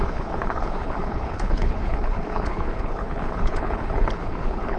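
Lectric e-bike riding over a bumpy unpaved track: a steady rumble of tyre noise and wind on the microphone, with scattered small clicks and rattles.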